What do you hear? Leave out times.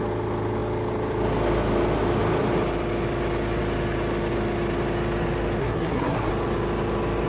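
The Briggs & Stratton Vanguard 23 hp V-twin engine of an MC30 Luciole ultralight, converted for aircraft use, running steadily and driving the propeller.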